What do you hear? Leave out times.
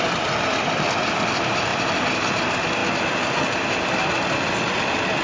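Steady rushing hiss of the air-conditioning inside an Airbus A380 cabin, with the aircraft still parked at the gate.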